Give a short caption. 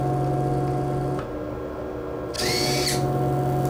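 Stepper motors of a 3D-printed six-axis robotic arm whining steadily as the arm runs a programmed move under its motor driver board.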